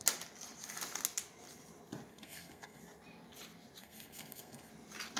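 Trading cards being handled and slid into the plastic pockets of a binder page: soft rustling and crinkling of the plastic sheet, with a few short clicks and taps.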